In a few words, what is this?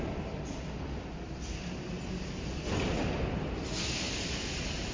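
subway train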